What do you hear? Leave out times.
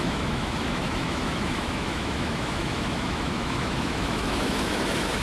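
Ocean surf.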